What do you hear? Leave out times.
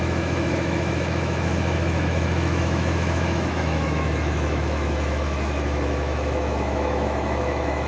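A large engine running steadily at idle.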